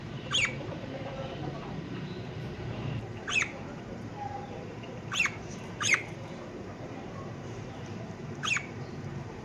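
Pet budgerigars giving five short, sharp chirps, spaced a second or more apart, with two close together just past the middle.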